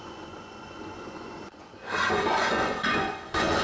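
A heavy-bottomed frying pan clattering and knocking on a gas stove's metal grate, with one sharp knock about three seconds in. A steady hiss sets in near the end.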